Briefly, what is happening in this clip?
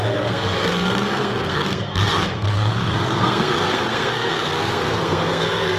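Several demolition derby cars and trucks running hard, engines revving loud and unevenly as they back up and ram one another, with occasional short bangs of metal on metal from the hits.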